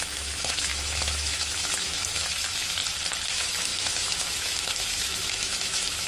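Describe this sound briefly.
Mutton keema bubbling and sizzling in oil in an uncovered pot, a steady crackling sizzle with many small pops. The yogurt's water has cooked off and the oil has risen to the top, so the mince is now frying in its own separated oil.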